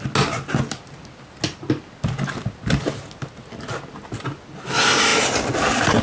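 Cardboard shipping box being handled and opened: a sharp knock about half a second in, scattered taps and scrapes, then a loud rasping rip of about a second and a half as the taped top flaps are pulled open.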